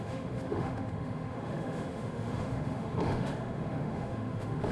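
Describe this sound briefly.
Hino 2DG-HX9JLCE bus on the move, heard from on board: the diesel engine runs steadily under road noise.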